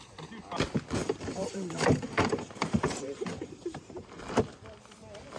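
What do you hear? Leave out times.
Snow shovels knocking and clattering as they are set onto and fastened to a snowmobile's rear tunnel rack: a few sharp knocks.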